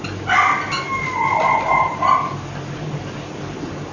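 Whiteboard marker squeaking on the board while words are written: a high, whining squeal of about two seconds, starting about half a second in, with a few light taps of the marker tip.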